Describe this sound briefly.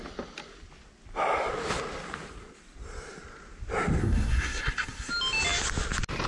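Electric mountain bike rattling and clattering over loose rocks on a steep trail descent, with sharp knocks from the wheels and frame.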